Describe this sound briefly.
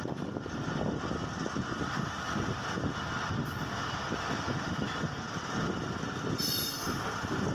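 Passenger train running along the track, heard from an open coach doorway: a steady loud rumble of wheels on rails.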